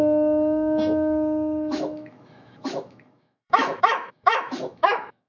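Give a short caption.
A small white dog's barks sampled and edited into a tune.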